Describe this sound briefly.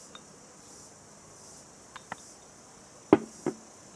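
Steady high buzz of insects throughout.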